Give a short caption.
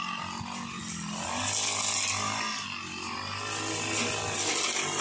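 Petrol brush cutter engine running at high speed while cutting tall grass.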